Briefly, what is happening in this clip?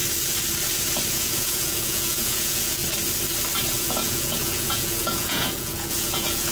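Scallions stir-fried in hot oil in a carbon-steel wok: a steady sizzle, with a metal spatula scraping and tapping against the wok.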